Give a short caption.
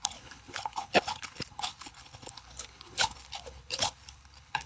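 Glossy blue slime being squeezed and pulled by hand out of a container, making sticky squelches with dense crackling pops.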